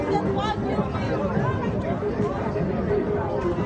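Several people talking over one another: steady, indistinct chatter with no words clearly picked out.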